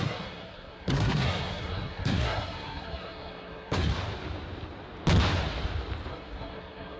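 Aerial firework shells bursting: five loud booms over about five seconds, each trailing off in echo, with the last echo dying away near the end.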